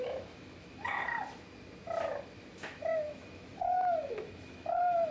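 A toddler's voice making short, high-pitched calls about once a second, the later ones each sliding down in pitch.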